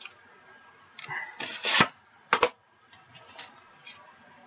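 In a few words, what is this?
VHS tape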